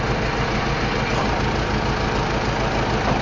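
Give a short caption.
A truck engine idling steadily, with people talking in the background. The background sound changes abruptly several times.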